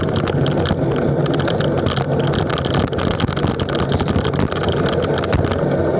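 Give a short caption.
Wind and road noise on a bike-mounted action camera riding along with a group of road cyclists: a steady rushing rumble with frequent clicks and knocks throughout.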